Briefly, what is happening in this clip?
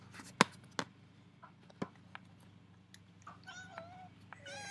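Domestic cat meowing at a window, asking to be let out: about four drawn-out meows that rise and fall in pitch.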